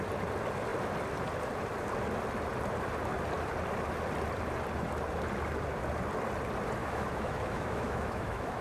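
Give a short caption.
River water rushing steadily over a shallow rocky riffle, an even, unbroken rush.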